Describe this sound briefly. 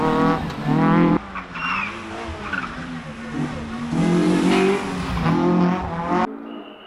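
Honda Civic rally car's four-cylinder engine revving hard, its pitch climbing through each gear and dropping at every shift, with tyres squealing as the car slides through corners.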